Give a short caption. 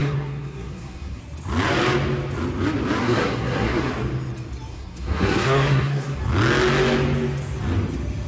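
Monster truck engine revving hard over and over.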